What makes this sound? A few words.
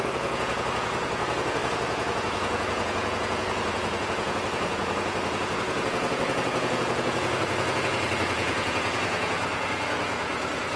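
motorcycle engine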